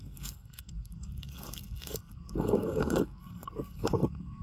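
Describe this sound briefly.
Young macaque eating ripe mango: irregular wet chewing, biting and crunching clicks.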